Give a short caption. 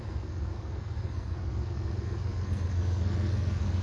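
Diesel locomotive engine running with a steady low rumble, growing gradually louder.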